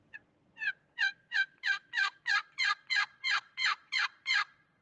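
Wooden turkey box call worked by hand, sounding a series of about a dozen hen yelps at roughly three a second after a short first note. Each yelp breaks from a high note to a lower one, imitating a hen turkey to call in gobblers.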